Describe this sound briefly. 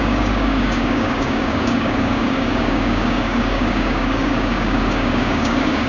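Volvo EC210BL excavator's diesel engine and hydraulics running steadily while it loads a quad-axle dump truck.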